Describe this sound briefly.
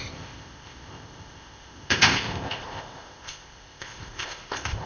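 Intermittent metallic clinks and rattles of a four-way cross lug wrench being worked on tapered wheel nuts.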